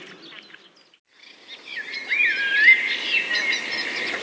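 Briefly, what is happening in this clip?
Small birds chirping and singing in quick high trills.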